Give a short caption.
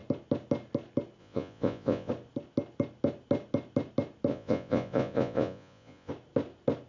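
Small hammer tapping a thick steel seal into its seat in a hydraulic floor jack's housing.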